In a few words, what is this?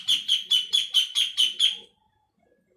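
duckling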